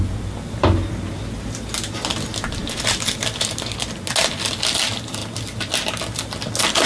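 Two light knocks early on, then the foil wrapper of a 2019 Panini Origins football card pack crinkling and tearing as it is opened by hand, a dense run of crackles from about one and a half seconds in.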